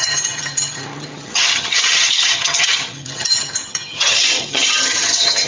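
Crisp fried besan pakoda sticks rattling and scraping against a stainless-steel bowl and a ceramic plate as they are scooped out by hand and tipped onto the plate, in several bouts with short pauses and light clinks.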